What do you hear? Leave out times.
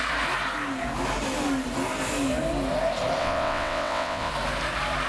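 A Chevrolet Camaro doing donuts: its rear tyres spin and squeal in a wavering whine over the engine running hard.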